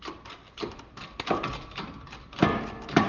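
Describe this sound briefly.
Hand-pumped hydraulic bottle-jack shop press being worked in quick strokes.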